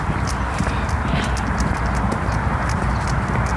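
Footsteps walking along a tarmac lane: an even tread of sharp taps, about two to three a second, over a low steady rumble.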